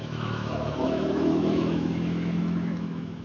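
A motor vehicle's engine passing by: a steady low hum that swells about a second in and fades toward the end.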